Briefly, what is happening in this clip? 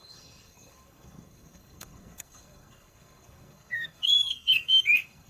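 Oriental magpie-robin (kacer poci) singing two short, loud phrases of clear whistles with sharp downward slurs.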